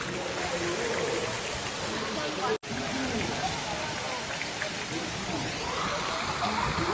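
Water from a children's pool play structure falling and splashing into the pool as a steady rushing noise, with distant voices. The sound cuts out for an instant about two and a half seconds in.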